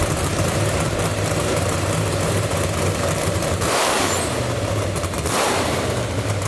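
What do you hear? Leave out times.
Supercharged Noonan 565ci Hemi drag-race engine with a ProCharger F-4X, running at a steady lumpy idle on the hub dyno.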